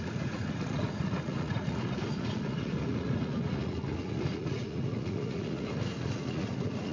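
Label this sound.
steam train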